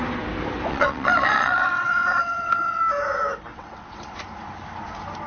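Rooster crowing once: a single long cock-a-doodle-doo about a second in, held through the middle and dropping in pitch at the end.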